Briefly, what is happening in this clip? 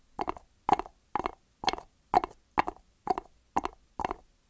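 Horse's shod hooves clopping on concrete at a trot.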